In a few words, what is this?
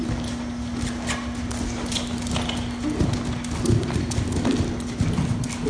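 horse hooves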